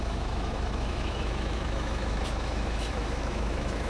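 Hyundai Santa Fe turbo-diesel engine idling steadily, a constant low rumble.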